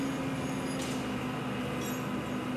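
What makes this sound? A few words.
machinery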